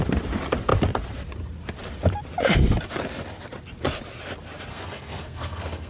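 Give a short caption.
A carpet floor mat being fitted into a car footwell and pressed flat by hand.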